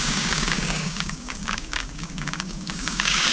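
Rain falling on a tent: a soft, steady hiss with many small ticks of drops, growing a little louder near the end.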